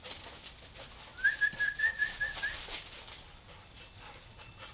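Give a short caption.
Dogs' claws clicking and scrabbling on a concrete floor as puppies run and play.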